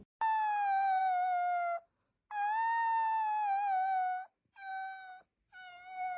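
A dog howling: four high, drawn-out howls with a slightly falling pitch, the first two long and the last two shorter.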